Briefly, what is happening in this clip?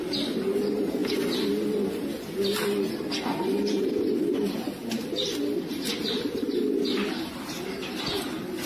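Domestic pigeons cooing continuously, many birds overlapping in a low, rolling chorus, with scattered short clicks and taps among them.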